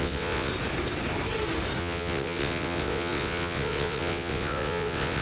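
Loaded coal hopper cars of a freight train rolling past: a steady rumble of steel wheels on the rails, with a wavering metallic squeal from the wheels over it.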